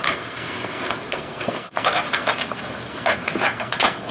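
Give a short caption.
Paper courier envelope crinkling and rustling in irregular short bursts as a kitten wriggles and plays inside it.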